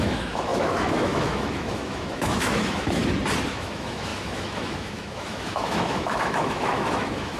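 Bowling alley sound: a bowling ball rolling down a wooden lane with a steady rumble, and several sharp knocks and thuds, the loudest about two seconds in.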